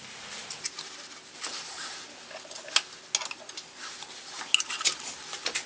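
Irregular light metallic clicks and taps of a feeler gauge and hand tools against the valve rocker arms and adjusters of a Honda NTV 650 cylinder head, sharpest about two and a half and four and a half seconds in, as the intake valve clearance is checked after adjustment.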